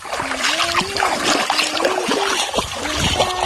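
Footsteps wading through shallow water in a flooded rice paddy, with repeated splashing and sloshing as the legs push through the water and rice plants.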